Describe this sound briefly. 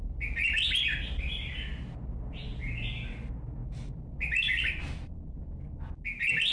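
Red-whiskered bulbul singing.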